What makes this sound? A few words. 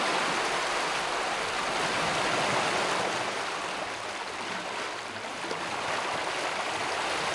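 boat wake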